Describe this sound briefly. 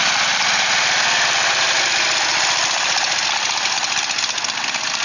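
Single-cylinder diesel engines of two-wheel walking tractors running hard under load with a fast, even chugging beat.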